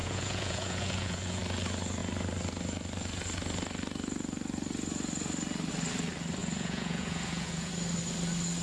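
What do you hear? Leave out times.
Eurocopter Tiger HAD attack helicopter flying low and close overhead: a loud, steady rotor and engine drone with a high turbine whine above it from its twin turboshaft engines.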